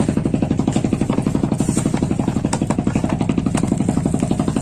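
A small engine running steadily at idle with a fast, even pulse. A couple of light clicks sound over it.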